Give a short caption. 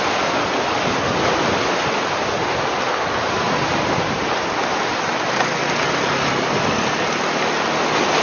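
Steady rush of wind and sea surf, with gusts buffeting the microphone.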